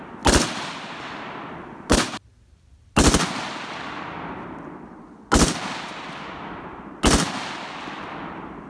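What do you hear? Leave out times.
Black Sword Rapier rifle fired from the prone position on a bipod.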